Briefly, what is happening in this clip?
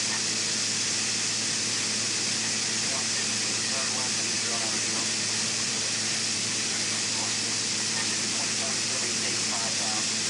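Steady drone of a private aircraft's engine and propeller heard inside the cockpit, loud and unchanging, with a constant hiss of cabin and air noise.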